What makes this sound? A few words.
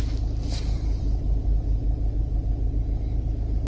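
car engine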